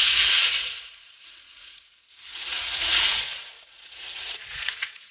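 Meat and vegetables sizzling on a hot griddle plate over glowing coals, swelling into a loud hiss as a slice is laid down and twice more as pieces are moved, with a few sharp ticks near the end.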